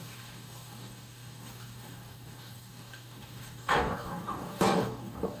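Kitchen handling clunks: a sharp knock, a louder one about a second later, and a lighter knock just after, as things are handled with an oven mitt.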